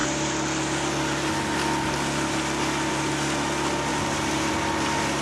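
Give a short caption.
Small boat's engine running steadily under way at cruising speed, a constant low hum, with the hiss of water rushing past the hull.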